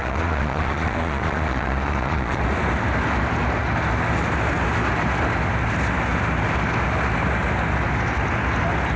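Wind buffeting the microphone: a steady rushing noise over a low, even rumble.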